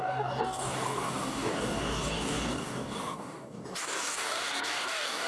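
Electric RC car driving, its motor whine rising and falling with speed over the noise of the tyres. About four seconds in the sound changes abruptly to a hissier drive with little low end.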